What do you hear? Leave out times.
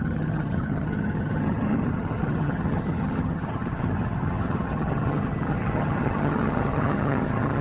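Yamaha XT660Z Ténéré's single-cylinder engine running as the motorcycle rides at low speed, the engine note rising a few times as it accelerates.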